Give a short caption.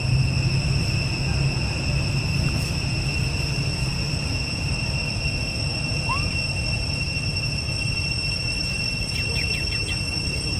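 Steady high-pitched insect chorus, crickets or cicadas, holding an unbroken two-pitched drone over a low steady rumble.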